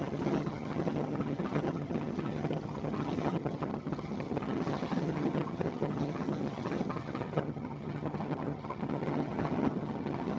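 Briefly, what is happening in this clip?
Steam-hauled passenger train running at speed, heard from an open carriage window: a steady rumble and rattle of the coaches on the track.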